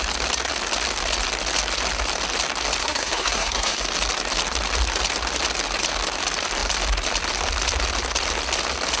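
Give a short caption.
Many paintball markers firing at once in a fast, continuous rattle of pops.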